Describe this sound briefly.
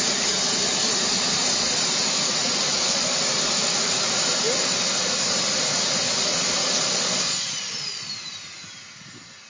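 Model jet turbine starting with a hairdryer blowing into its intake.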